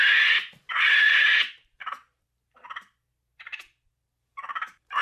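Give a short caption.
Macaques calling: a quick run of seven short, arched, honk-like calls.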